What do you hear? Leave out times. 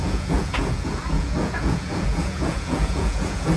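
Steam locomotive working on the line.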